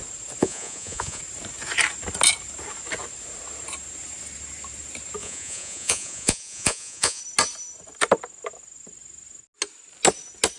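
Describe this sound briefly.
Bamboo being worked by hand with a tool: two long runs of quick rubbing, scraping strokes.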